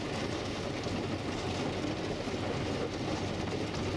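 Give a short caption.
Heavy rain and hail pounding on a vehicle's roof and windshield, heard from inside the cab as a steady, dense din over a low hum of engine and tyres.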